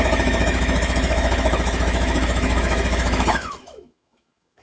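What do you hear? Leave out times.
Brother domestic sewing machine running at a steady speed, its needle stitching in a rapid, even rhythm as a folded skirt hem is fed through.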